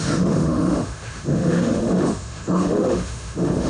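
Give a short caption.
American bully puppies growling while they play-fight, in repeated short bouts with brief pauses between.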